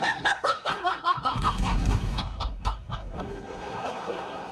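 Men laughing in quick repeated bursts for about a second and a half, then a low rumbling noise with a hissy haze that carries on to near the end.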